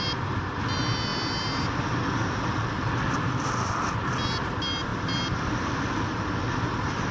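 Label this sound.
variometer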